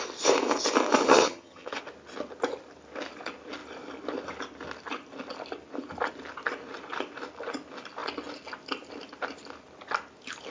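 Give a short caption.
Close-up chewing and biting of stir-fried kimchi and pork belly with rice, with chopsticks and a spoon clicking against a dish.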